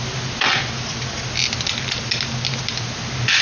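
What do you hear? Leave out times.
Small 3D-printed PLA plastic track pieces clicking and clattering as they are handled and fitted together.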